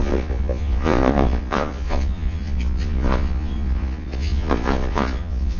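Plastic ride-on toy car knocking and clattering as it tips over onto its side: a handful of sharp knocks, the loudest about half a second in, over a steady low hum.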